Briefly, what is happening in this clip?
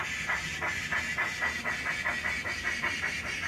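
DCC sound decoder in a model Great Western tank locomotive playing steam sounds as it pulls away.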